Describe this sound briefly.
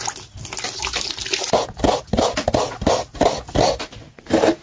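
Coconut meat being scraped on a hand coconut grater.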